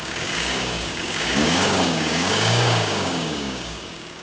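Freshly overhauled Toyota 2C 2.0-litre four-cylinder diesel engine revved twice by hand at the injection pump, the pitch climbing and falling each time, then dropping back towards idle near the end.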